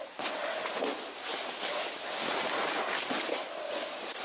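Cloth blanket being pulled about and unfolded by hand, a continuous rustle with a light bump about a second in.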